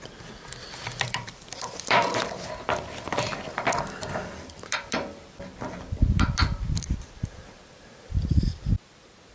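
Handling noise as a Dobsonian telescope with a camera on it is pushed around by hand: scattered light clicks and knocks, with two short low rumbles about six and eight and a half seconds in.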